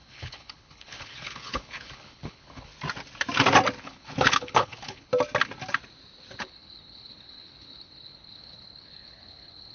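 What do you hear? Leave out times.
A run of sharp knocks and clicks.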